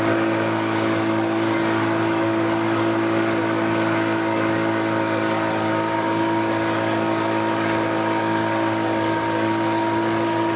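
Engine of a motorised pipe raft running steadily under way, one unchanging hum with several tones over a hiss.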